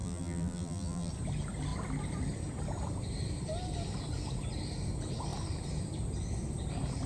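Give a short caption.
Outdoor ambience: a steady low rumble.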